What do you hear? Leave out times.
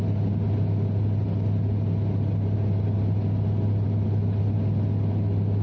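Cabin noise of a twin-turboprop airliner on approach with its landing gear down: a steady low propeller drone over rushing airflow.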